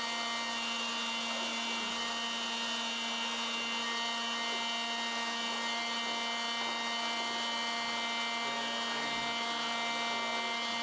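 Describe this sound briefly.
Popcorn vending machine running while it makes a batch of popcorn: a loud, unchanging electric drone, a low hum with several high whining notes above it.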